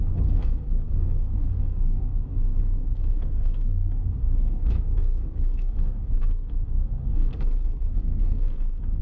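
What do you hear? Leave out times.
Steady low rumble of a vehicle driving along the road, engine and tyre noise with occasional faint clicks.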